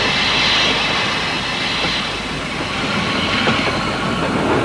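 Steam train running, a steady rushing noise that dips a little in the middle and grows again near the end.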